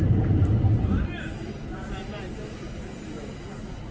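Busy street ambience: a heavy low rumble stops abruptly about a second in, leaving nearby passers-by talking over quieter background traffic.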